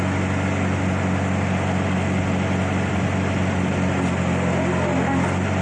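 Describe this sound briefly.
XCMG XT740 skid steer loader's diesel engine running steadily at idle while the loader arms lower the bucket to the ground.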